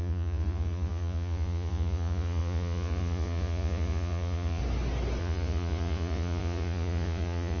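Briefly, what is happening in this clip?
Chevy 350 small-block V8 running at idle on a fresh set of spark plugs, steady and even.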